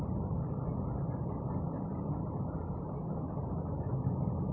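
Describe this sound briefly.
Steady low rumble of background noise picked up by a phone's microphone, with no speech.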